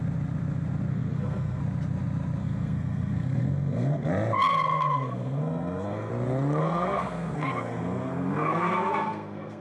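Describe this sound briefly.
Drift cars' engines.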